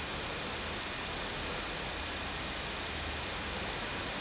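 Steady background hiss with a constant high-pitched whine and a faint low hum: recording noise and room tone, with no other sound standing out.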